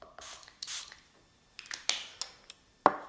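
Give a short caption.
Small spray bottle spritzing a fine mist of water onto whole coffee beans (RDT) in short hissing puffs.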